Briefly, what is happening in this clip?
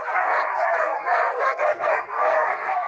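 A team of harnessed sled dogs barking, yipping and howling all at once in a continuous din without a break: the excited clamour of huskies hooked to the gangline and waiting to run.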